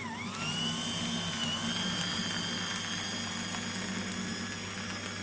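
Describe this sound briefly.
Small electric motor of an HO-scale model train whining, over a steady low hum.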